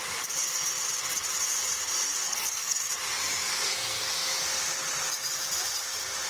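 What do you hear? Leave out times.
Angle grinder running steadily with a constant whine, its disc grinding the protruding thread inserts down flush with the face of a motorcycle cylinder head.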